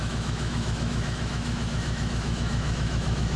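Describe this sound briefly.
Cruise ship's machinery heard on the open deck.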